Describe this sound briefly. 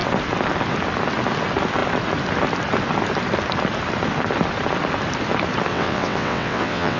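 Steady rain falling, made up of many separate drop hits at an even level.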